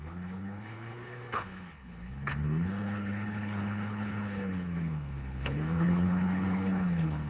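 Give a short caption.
Toyota Land Cruiser 70-series' engine working under load as the lifted 4x4 crawls over rock, its revs rising and falling several times.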